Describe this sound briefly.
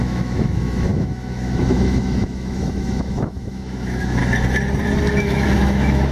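Takeuchi TL140 tracked skid steer's Isuzu four-cylinder diesel running steadily as the machine drives and works its bucket.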